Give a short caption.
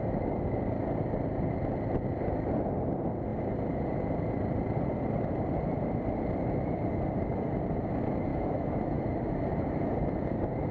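1986 Suzuki DR 600's single-cylinder four-stroke engine pulling hard as the bike accelerates.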